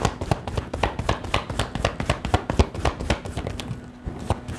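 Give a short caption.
A tarot deck being shuffled overhand, cards clicking and slapping against each other in a fast patter.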